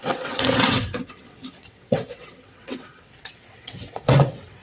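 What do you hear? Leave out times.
A few hundred live fiddler crabs tipped from a jug onto sand.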